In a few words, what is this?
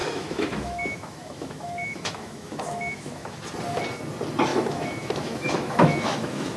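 patient monitor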